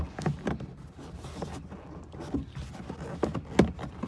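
Round plastic seat-latch cover being pressed and worked into a car's plastic interior trim panel by hand: scattered light clicks and scraping, with the sharpest click about three and a half seconds in.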